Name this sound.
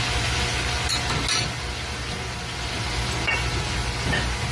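frying pork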